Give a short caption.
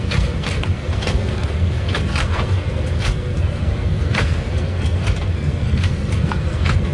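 Steady low rumble of a Boeing 787-8 airliner's cabin, with irregular clicks and rustles from the seat-back magazine and seat fittings being handled.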